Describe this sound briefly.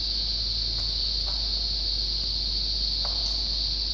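Cicadas buzzing: a steady, unbroken high-pitched drone, with a few faint clicks scattered through it.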